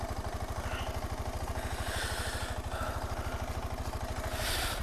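KTM motorcycle engine running steadily with an even, rapid firing beat.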